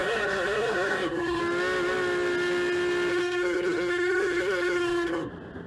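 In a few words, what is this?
steam whistle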